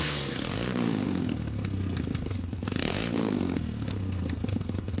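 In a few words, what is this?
dirt bike exhaust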